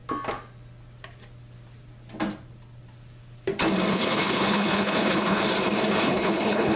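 Two light clicks, then a Grindmaster commercial coffee grinder starts suddenly about halfway through and grinds dried butternut squash pieces on a coarse setting. It makes a steady loud grinding over a motor hum for about three and a half seconds, then stops just before the end.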